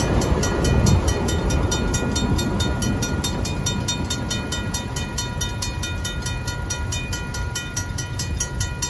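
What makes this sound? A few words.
crossing bell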